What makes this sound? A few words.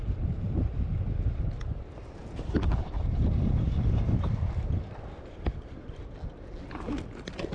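kayak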